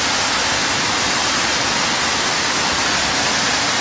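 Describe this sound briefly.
Muddy flash-flood water rushing down a street in a steady, unbroken torrent.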